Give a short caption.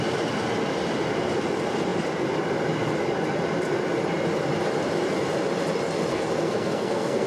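Double-deck car-carrier freight wagons rolling past close by: a steady rumble and clatter of wagon wheels on the rails, with a faint high squeal.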